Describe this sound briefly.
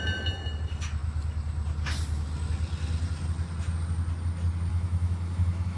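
Diesel locomotives of an EJ&E freight train running with a steady low engine rumble as the train rolls past.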